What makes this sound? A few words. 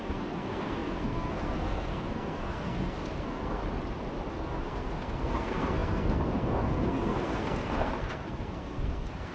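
wind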